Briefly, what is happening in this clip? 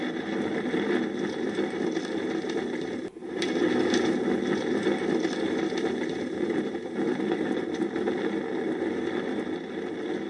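A bushfire and the strong hot wind driving it through trees.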